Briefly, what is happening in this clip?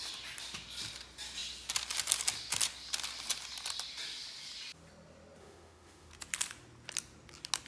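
Light rustling and small taps of hands pleating baozi dough and handling parchment paper.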